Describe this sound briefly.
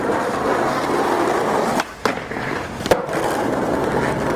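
Skateboard wheels rolling on rough asphalt with a steady grinding rumble.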